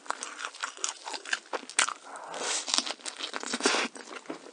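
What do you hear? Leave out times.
A person chewing and biting soft glazed doughnut and cream cake: a steady run of small wet mouth clicks and chewing noises.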